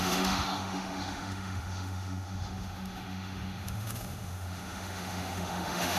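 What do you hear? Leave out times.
EGO Power+ Select Cut 56-volt brushless cordless electric lawn mower running while cutting tall grass: a steady low motor-and-blade hum.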